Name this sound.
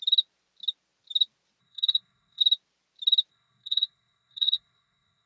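chirps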